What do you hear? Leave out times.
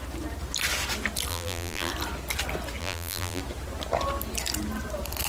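Close-up biting and chewing of toast topped with potato salad: quiet, irregular crunches of toasted bread with wet mouth clicks.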